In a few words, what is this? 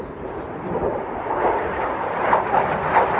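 jet engine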